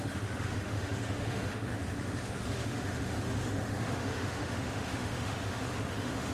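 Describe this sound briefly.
Chinese diesel locomotive's engine running under load as it hauls a heavy freight train, a steady deep throbbing drone. A few short high-pitched rasps from the wheels and wagons come through at times.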